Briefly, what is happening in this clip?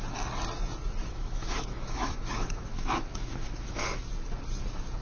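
Pen scratching on paper in a series of short strokes, over a steady low hum.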